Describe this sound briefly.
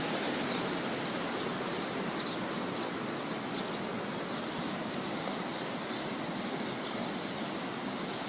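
Water rushing through the open concrete channels and outflows of trout raceways.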